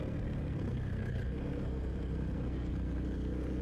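Motorcycle engine running steadily, its note dropping about a second in.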